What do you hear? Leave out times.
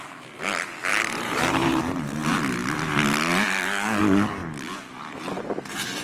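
Motocross dirt bike engines revving hard and backing off as the bikes race past, the pitch climbing and falling with each throttle change.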